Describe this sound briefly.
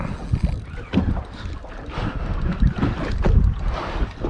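Wind buffeting the microphone and water against the boat's hull, broken by irregular knocks and rubs from handling the rod and reel while a fish is being fought.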